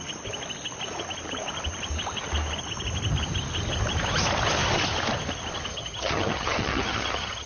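Insects chirping and trilling steadily in a natural outdoor ambience, with a few louder washes of noise about four and a half and six seconds in.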